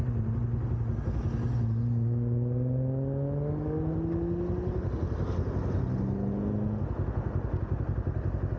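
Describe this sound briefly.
Kawasaki Ninja 250R's parallel-twin engine idling with a fast, even low pulse.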